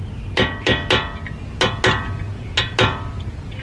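Hammer tapping a metal punch to drive the pad retaining pin out of a Honda Civic Type R's Brembo brake caliper: seven sharp metallic taps, mostly in pairs, each ringing briefly.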